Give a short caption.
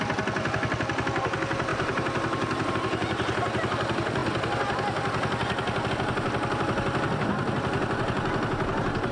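A small engine running steadily close by, with a fast, even putt-putt.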